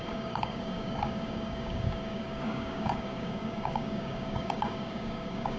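Small precision screwdriver clicking against the tiny case screws and metal chassis of a Kenwood TH-D75A handheld radio being screwed back together: scattered light, sharp clicks, several in quick pairs, over a faint steady hum.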